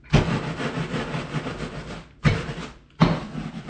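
Wooden rolling pin rolled over a plastic zip-top bag of Cap'n Crunch cereal, crunching and crushing it to a fine crumb, in three strokes: one long pass of about two seconds, then two shorter ones.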